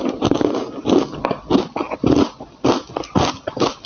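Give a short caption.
Close-up crunching of ice being bitten and chewed.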